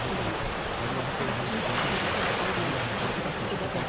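A steady rushing noise, swelling slightly about two seconds in, laid over faint sped-up spoken affirmations that murmur underneath, layered so they are hard to make out.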